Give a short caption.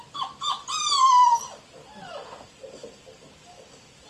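Beagle puppies whining for attention.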